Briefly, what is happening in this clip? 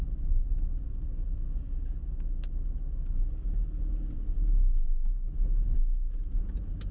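Steady low rumble of a car's road and engine noise heard from inside the cabin while driving at town speed.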